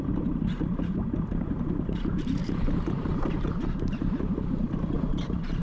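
Boat motor running steadily with a fast, uneven low throb, and scattered clicks and clatter over it.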